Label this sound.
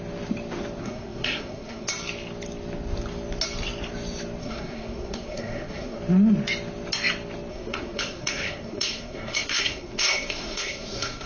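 fork and plate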